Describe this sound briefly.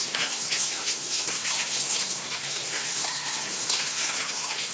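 Puppy lapping milk from a plastic bowl: a steady, rapid run of wet lapping clicks.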